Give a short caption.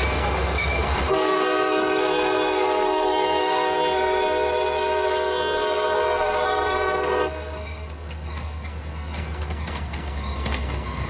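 Lead CSX GP40-2 diesel locomotive passing close, sounding its multi-chime air horn.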